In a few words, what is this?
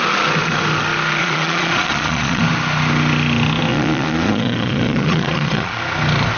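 reciprocating saw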